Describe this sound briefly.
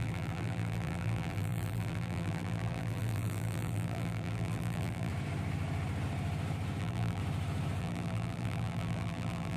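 Band sawmill running steadily, its blade cutting lengthwise through a crooked teak log with a steady droning hum.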